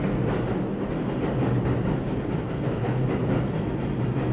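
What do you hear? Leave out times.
An R142 New York City subway train pulls into an underground station. Steel wheels rumble and clatter over the rails without a break.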